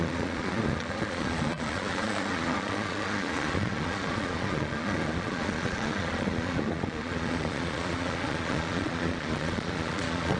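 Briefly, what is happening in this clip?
Cat 385BL excavator's diesel engine running steadily under load while it swings and digs, with a few short knocks from the work.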